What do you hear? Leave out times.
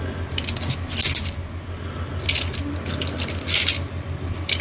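Australian 20-cent coins clicking and clinking against each other as they are handled.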